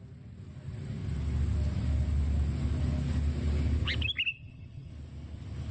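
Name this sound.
bulbul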